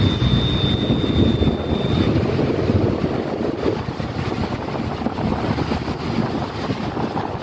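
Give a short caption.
City bus heard from inside the cabin while driving: the engine runs, the body rattles, and tyres rumble on the road.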